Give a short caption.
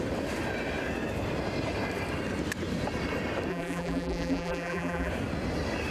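Freight cars of a fast-moving freight train rolling past a grade crossing: a loud, steady rumble of steel wheels on the rails, with faint high squealing tones over it.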